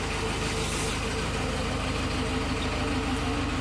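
JCB backhoe loader's diesel engine idling steadily, heard from inside the cab, with an even low pulsing.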